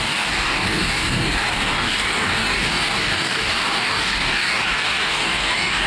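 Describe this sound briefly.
Thunderstorm rain falling steadily on asphalt, puddles and grass, an even dense hiss.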